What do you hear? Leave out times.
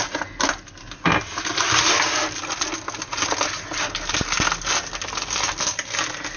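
Plastic mailer bag and packing tape crinkling and tearing as the package is cut open with a craft knife and pulled apart by hand.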